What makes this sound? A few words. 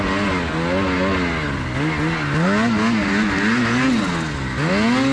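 snowmobile engine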